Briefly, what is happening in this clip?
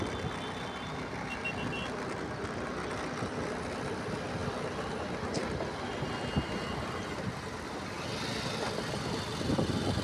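Steady road traffic passing, with trucks, autorickshaws and motor scooters.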